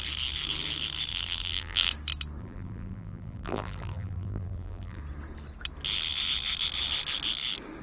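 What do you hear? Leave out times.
Fly reel's click-and-pawl drag ratcheting in about five fast buzzing bursts.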